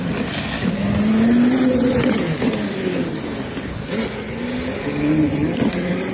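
Electric drive motor of a 300-watt Cruzin Cooler motorized cooler with a performance kit whining under the load of a heavy rider in grass, its pitch rising and falling as the speed changes. A few short sharp clicks come through along the way.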